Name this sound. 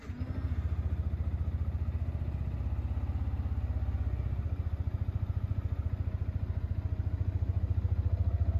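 motorcycle engine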